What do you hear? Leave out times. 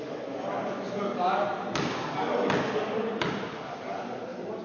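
Basketball bouncing a few times on a sports-hall floor, each bounce a sharp knock in a reverberant hall, over voices from the players and benches.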